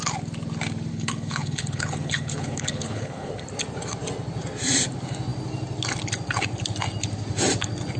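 A person chewing and biting raw water spinach (morning glory) salad close to the microphone: many short crunching and wet mouth clicks, with a fresh bite into a stalk near the end.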